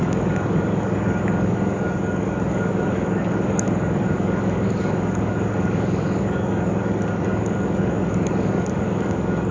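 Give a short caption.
Steady low engine drone with a faint high whine, unchanging throughout.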